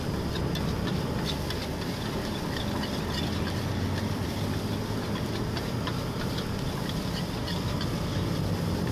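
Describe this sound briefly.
Metal spatula scraping and clinking against a steel wok as fried rice is stir-fried, over a steady sizzle and the hiss of the gas burner beneath.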